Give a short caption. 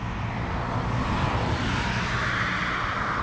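Engine noise of a passing vehicle.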